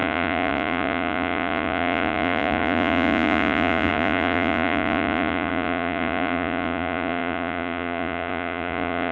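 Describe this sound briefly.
Motorcycle engine running at road speed under the rider, its pitch shifting a little with the throttle.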